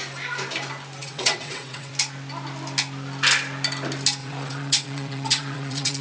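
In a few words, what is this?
ceramic tile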